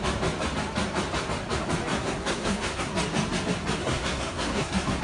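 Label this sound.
steam train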